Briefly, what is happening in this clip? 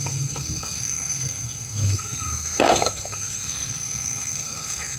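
Steady high-pitched insect drone with light rustling and handling of chili plant leaves.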